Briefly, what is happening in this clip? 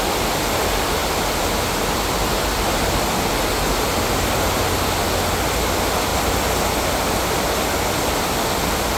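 Steady rushing of a stream flowing over rocks.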